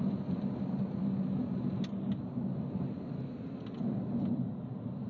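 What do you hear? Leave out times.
Car engine and road noise heard from inside the cabin of a moving car.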